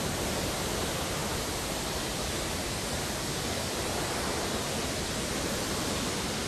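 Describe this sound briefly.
Steady rushing of churning white water in a large container ship's propeller wash, seen from the stern.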